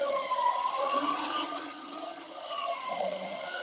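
Corded electric drill in a drill stand running as it bores through PVC pipe. Its motor whine drops in pitch under load and then recovers, eases off briefly about three seconds in, and speeds back up.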